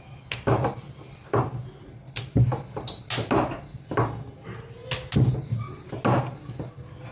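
Rolling pin knocking against a rolling board as a small round of dough is rolled out, a sharp clack about once a second.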